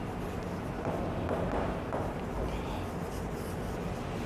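Stylus writing on the glass screen of an interactive display: faint scratching strokes with a few sharp taps about one to two seconds in, over a steady low hum.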